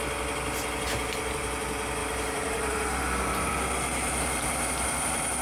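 Desktop PC's cooling fans running with a steady hum and whine, the computer powered on but failing to put anything on the screen. A few faint clicks about a second in.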